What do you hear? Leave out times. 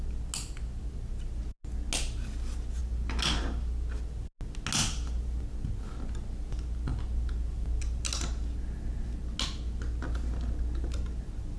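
Plastic LEGO pieces clicking and snapping together under the fingers as they are pressed into place: irregular small clicks with a few sharper clacks.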